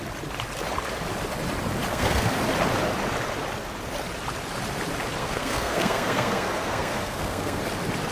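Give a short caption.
Ocean surf.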